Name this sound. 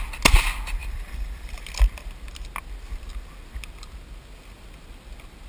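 shotgun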